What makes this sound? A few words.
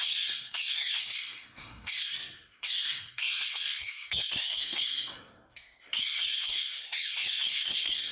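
parakeet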